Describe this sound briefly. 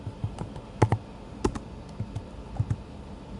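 Typing on a computer keyboard: a dozen or so scattered key clicks.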